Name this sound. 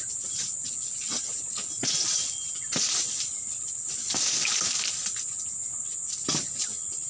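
chopping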